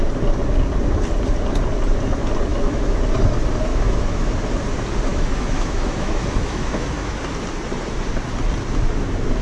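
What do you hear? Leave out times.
Bicycle rolling along a rough concrete path: a steady rumble of the tyres with the bike rattling and clicking over the bumps.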